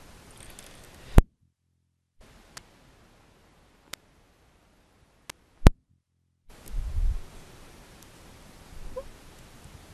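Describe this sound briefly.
A handful of sharp, isolated clicks over a low background hiss.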